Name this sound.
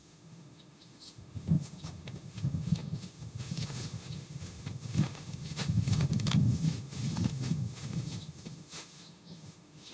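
digging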